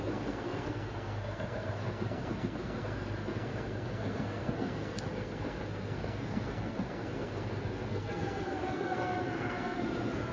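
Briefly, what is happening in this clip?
Konstal 13N tram, a Tatra T1-type car, heard from inside the passenger car while running on the rails: a steady low hum and rumble of wheels and motors.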